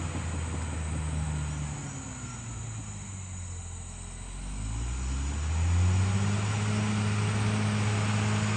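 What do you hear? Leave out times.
Caterpillar D6R XL bulldozer's diesel engine working under load as the blade pushes soil, its pitch rising and falling.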